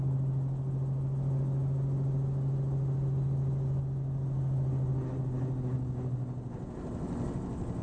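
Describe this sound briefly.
Helicopter engine and rotor running close by: a loud, steady low hum with overtones.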